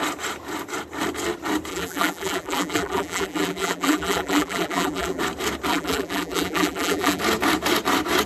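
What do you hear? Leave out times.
Pocket chainsaw, a flexible toothed chain pulled by two paracord handles, sawing back and forth across a log in a fast, even rhythm of cutting strokes that grow a little louder. The chain has so far cut only a shallow groove.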